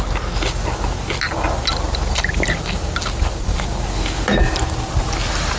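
Eating at a table: chewing and the small clicks and clinks of chopsticks and glasses, with one louder knock about four seconds in, over a steady low rumble.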